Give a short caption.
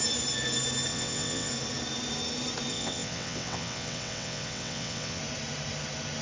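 Band saw in a fish-processing plant running with a high whine of many steady tones over a low motor hum.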